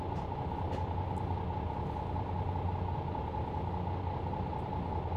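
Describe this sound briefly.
Interior noise of a Mercedes-Benz Citaro C2 LE bus with a ZF EcoLife automatic gearbox, heard from the rear seats while driving at a steady pace: a constant low engine hum under a steady whine, with a few short rattles and knocks from the body.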